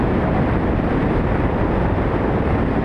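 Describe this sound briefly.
Steady rumble of a vehicle driving on a road, tyre and wind noise heavy on the microphone, with no clear engine note.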